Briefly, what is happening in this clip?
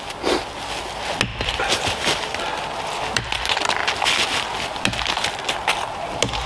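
Rinaldi Calabria axe chopping into a small standing tree trunk.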